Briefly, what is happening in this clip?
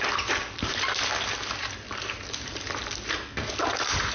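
Glossy slime mixed with foam beads being squeezed and kneaded by hand: wet squishing with irregular sticky crackles and sharp pops.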